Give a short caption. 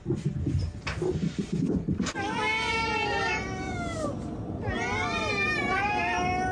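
Several domestic cats meowing over one another, many overlapping rising-and-falling meows without a break, from hungry cats crowding around their empty food bowls.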